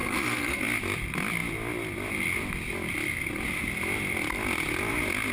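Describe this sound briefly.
Racing quad's engine running hard from on board, its revs rising and falling constantly as it rides a rough dirt trail, with scattered knocks and rattles over the bumps.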